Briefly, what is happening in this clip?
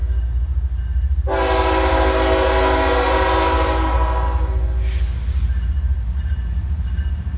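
CSX diesel freight locomotive's air horn sounding five chords: two long blasts, two short ones.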